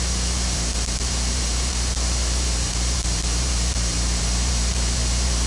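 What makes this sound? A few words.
recording noise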